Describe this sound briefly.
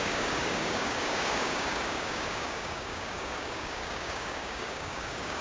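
Sea surf breaking and washing in, a steady rush of water noise with wind rumbling on the microphone.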